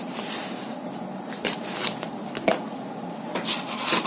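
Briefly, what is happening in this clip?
Hands handling crochet lace motifs pinned onto a cloth backing: scattered soft rustles and light clicks.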